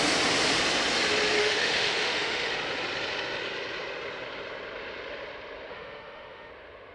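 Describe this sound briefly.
Airbus A380's four Rolls-Royce Trent 900 turbofan engines on landing approach, gear down.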